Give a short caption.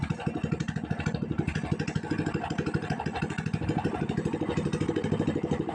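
A Pro-Quip 18 hp gasoline engine (ZS Power) running steadily at an even speed.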